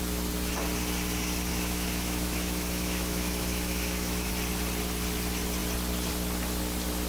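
Steady electrical mains hum with hiss, and faint scratching from a pen tracing letters over paper laid on sheet metal.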